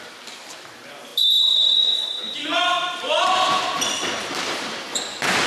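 A referee's whistle blows once, held for about a second, then players shout calls that echo around a large sports hall. Just before the end a sharp slap sounds as the giant kin-ball is struck.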